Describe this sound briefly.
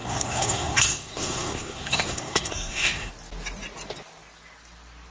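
Tool and metal-part noises from a small air-cooled single-cylinder engine being dismantled by hand: a series of short bursts and clinks as the cylinder comes off and the piston is pulled out.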